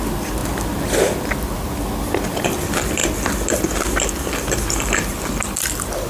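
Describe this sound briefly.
Close-miked mouth sounds of a person biting into a fast-food burger and chewing it.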